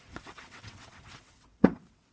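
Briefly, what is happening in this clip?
Cloth rubbing briskly over the padded seat of a Raleigh Chopper bike, polishing it.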